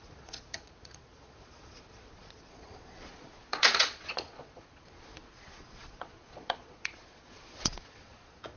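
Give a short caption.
Scattered metallic clicks and knocks from a metal lathe's toolpost, tool holder and chuck being handled and moved by hand.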